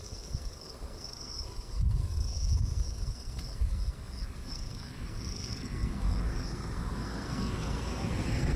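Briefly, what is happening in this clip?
Crickets chirping in a steady pulsing trill.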